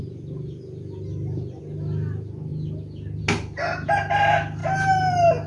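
A rooster crowing once about three and a half seconds in, a call in several parts whose last note falls away, just after a sharp click; a steady low hum runs underneath.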